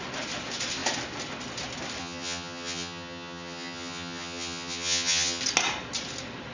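A knife sawing through the crust of a freshly baked loaf of Italian herb bread: a series of short rasping strokes that grow loudest about five to five and a half seconds in.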